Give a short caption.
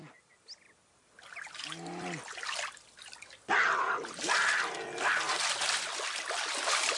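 Puma cubs and a young black bear fighting: long bouts of harsh hissing and snarling.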